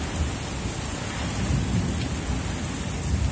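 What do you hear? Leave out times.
Heavy wind-driven rain pouring steadily, a dense hiss.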